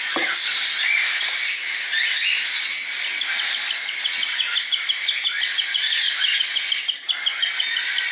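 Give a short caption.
Cockatiel chick giving food-begging calls while being syringe-fed: runs of rapid, high repeated chirps with short rising calls between them.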